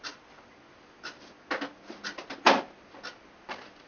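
A series of short, irregular crinkles and rustles from dyed papers and the aluminium foil lining a baking tray being handled with gloved hands, the loudest about two-thirds of the way through.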